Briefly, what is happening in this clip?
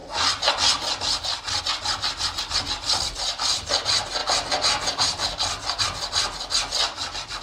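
Small luthier's finger plane shaving the wooden braces on a guitar top: rapid, short rasping strokes, one after another.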